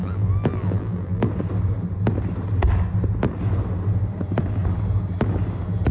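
Aerial fireworks bursting: a quick, irregular run of about a dozen sharp bangs over a steady low background rumble.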